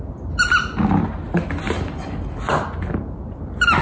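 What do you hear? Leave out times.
Maltese puppy playing with a squeaky toy.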